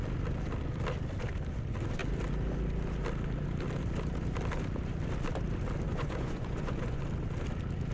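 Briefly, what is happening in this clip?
A two-wheeler's engine running steadily while riding a rough, stony off-road track, with frequent clicks and knocks from the bike jolting over the rocks.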